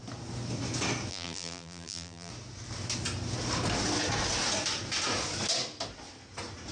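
A washing machine strapped to a hand truck being moved on a staircase: irregular knocks and thuds as the dolly's wheels bump from step to step, with scraping and rattling in between.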